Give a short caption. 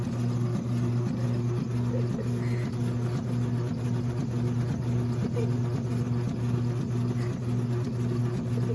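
Electric motor of a coin-operated kiddie-ride horse running under a rider, a steady low hum that pulses regularly as the horse rocks.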